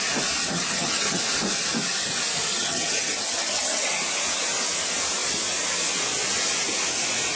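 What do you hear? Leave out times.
Steady rushing noise of a moving railway carriage heard from an open window, with wind blowing across the microphone.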